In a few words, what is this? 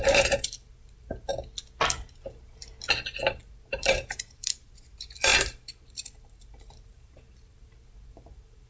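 stones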